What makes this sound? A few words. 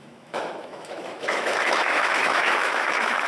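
audience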